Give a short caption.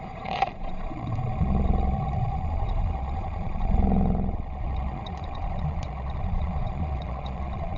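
Steady engine-like hum heard underwater through a camera's waterproof housing.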